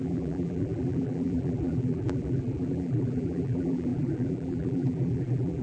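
Airliner cabin noise while taxiing: the engines' steady low rumble with a steady multi-tone hum, heard from inside the cabin.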